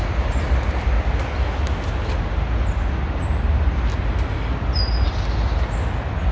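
City street ambience on a handheld phone: a steady low rumble and hiss, with a few faint clicks and a short high chirp a little past four and a half seconds in.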